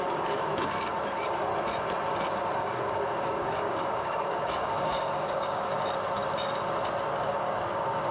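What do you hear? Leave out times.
Edgwick metal lathe running steadily under power feed on a screw-cutting pass, with its gear train giving a constant whine as the tool cuts an Acme thread into a steel lead screw.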